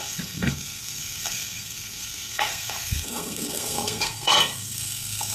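Instant noodles sizzling in hot oil in a frying pan as they are stir-fried with chopsticks, a steady hiss. A few light clicks from the stirring, with one sharper knock about four and a half seconds in.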